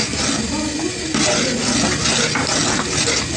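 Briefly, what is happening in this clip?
A spoon stirring thickened vegetable soup in a pot as it boils, with frequent light scrapes and clinks of the spoon against the pot.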